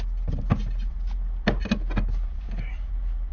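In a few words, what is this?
hand tools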